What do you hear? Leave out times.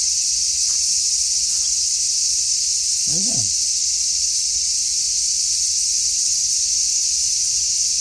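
A steady, high-pitched chorus of insects with an unbroken hiss.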